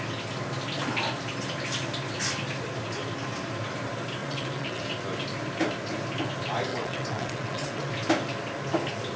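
Chicken cutlets frying in oil in pans on a gas stove, sizzling steadily with many small crackles over a low steady hum. A few sharp knocks of utensils or pans come in the last few seconds.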